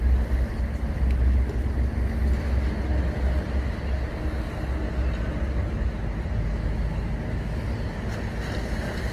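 Wind buffeting the microphone: a steady low rumble that swells and eases, over faint open-air ambience.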